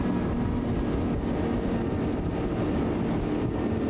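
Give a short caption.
Outboard motors of a motorboat running at speed over rushing wind and water.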